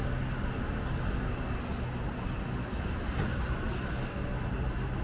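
City street traffic: a steady low rumble of passing and idling vehicles, with a steady low engine hum that fades near the end.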